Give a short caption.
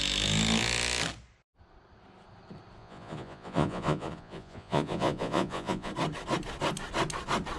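A cordless drill driving a screw.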